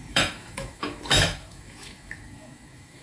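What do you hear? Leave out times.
Metal spoon clinking against a small stainless-steel bowl while stirring thick yogurt: about seven sharp clinks at uneven intervals.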